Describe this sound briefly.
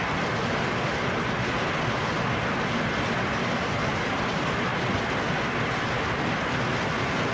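Hail and heavy rain falling hard on trees and foliage during a strong hailstorm, a dense, steady hiss without let-up.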